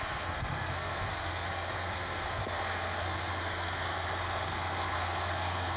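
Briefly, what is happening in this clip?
Claas Ares 836 RZ tractor engine running steadily under load while pulling a Vogel & Noot Terramat power harrow and Rabe Multidrill seed drill through tilled soil, growing louder as it draws nearer.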